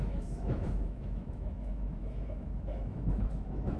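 Stockholm Metro C30 train running at speed, heard from inside the car: a steady, loud low rumble of the moving train on its track.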